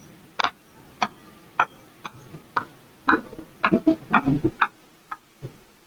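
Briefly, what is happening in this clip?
Chalk striking and scratching on a chalkboard in short hatching strokes.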